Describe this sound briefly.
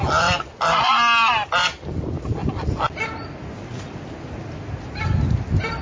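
Domestic geese honking.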